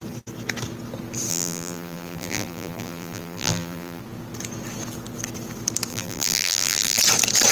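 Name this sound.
foil wrapper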